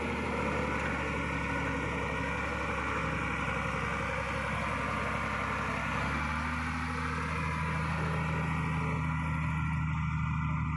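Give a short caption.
BD65-1 crawler bulldozer's diesel engine running steadily while the dozer pushes garbage with its blade.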